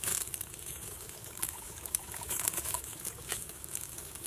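Campfire crackling with scattered sharp pops, over the steady sizzle of a T-bone steak cooking on the fire.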